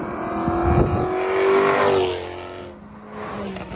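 A car speeding past with its engine revving hard: the engine note climbs and grows louder, peaks a little over two seconds in, then drops in pitch and fades as the car goes by.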